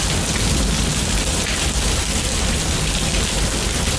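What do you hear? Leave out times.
Thunderstorm rain falling steadily on a concrete yard, a constant hiss with many single drops ticking close by.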